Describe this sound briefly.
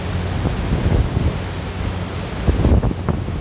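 Motorboat under way: the wake churning and rushing behind the stern, with wind buffeting the microphone in irregular gusts and a steady low engine hum underneath.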